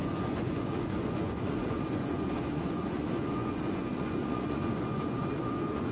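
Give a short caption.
Loud, steady machinery noise in the engine room of an LNG carrier with dual-fuel diesel-electric propulsion: a dense low rumble with a constant high whine over it.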